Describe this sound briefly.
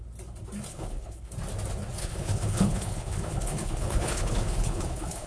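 Racing pigeons cooing in a loft, broken by several short flurries of wing flapping as a bird is caught by hand.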